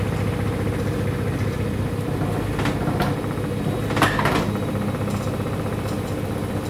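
Samsung WW10N645RBW front-loading washing machine in its spin cycle, a steady low hum with the cabinet shaking, which the owner puts down to the machine not standing level. A few sharp knocks come in the middle, the loudest about four seconds in.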